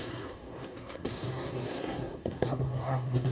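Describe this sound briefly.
Card stock rustling and sliding under the hands as it is folded in half and the crease is pressed and smoothed flat, with a few light taps.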